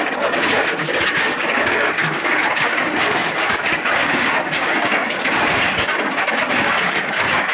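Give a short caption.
A loud machine running steadily, with a constant dense clatter of rapid knocks and no clear pitch.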